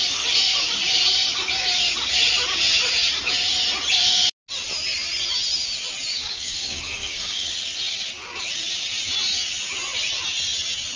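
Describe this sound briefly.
A colony of fruit bats squabbling: a dense, continuous high-pitched chatter of overlapping squeals and calls.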